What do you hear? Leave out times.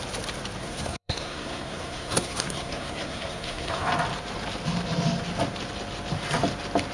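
Guinea pigs rustling through hay and nibbling vegetables: a soft, busy patter of small ticks and crackles.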